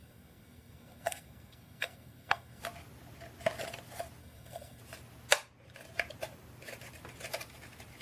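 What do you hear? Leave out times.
Hard plastic parts of a Dyson V6 cyclone assembly being handled and turned over in the hands: scattered clicks and light knocks.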